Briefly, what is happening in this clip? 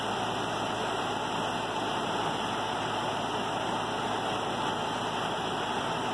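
Heavy diesel engine of a grapple-loader debris truck running steadily while its hydraulic boom swings a clawful of debris up into the truck's bed.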